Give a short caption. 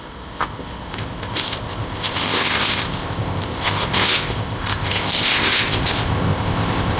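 Bible pages being leafed through.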